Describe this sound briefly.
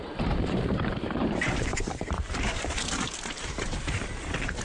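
Mountain bike rattling down a rocky trail: a dense, irregular run of knocks and rattles from the frame, chain and tyres striking stones, over a constant rushing noise.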